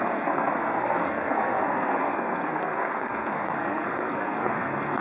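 Street traffic: cars driving past on a wet road, a steady hiss of tyres on wet asphalt, with a few faint clicks.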